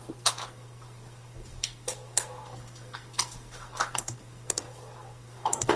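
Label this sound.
clicking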